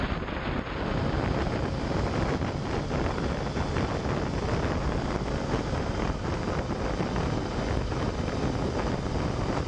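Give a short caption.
Yamaha Fazer motorcycle riding on a city road, its engine running steadily under a constant rush of wind on the microphone.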